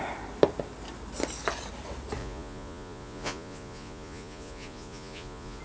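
An aluminium beer can set down on a wooden tray with a sharp knock, the loudest sound, followed by wooden chopsticks tapping and stirring in a ceramic bowl in a few light, scattered clicks as the egg yolk is mixed in.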